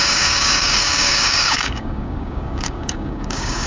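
Cordless drill/driver driving the mounting screws of a duplex outlet into an electrical box. A steady motor whine stops abruptly with a click a little under two seconds in, and a second, quieter run follows near the end.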